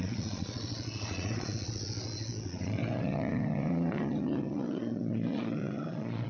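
A motor vehicle's engine running, its low pitch wavering a little, then fading away near the end.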